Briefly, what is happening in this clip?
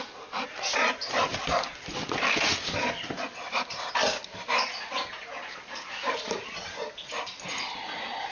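Dogue de Bordeaux panting, with irregular rustles and knocks as it moves about close to the microphone.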